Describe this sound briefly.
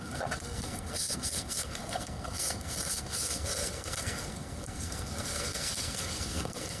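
Dry pine needles crackling and rustling as they are handled and bunched by hand.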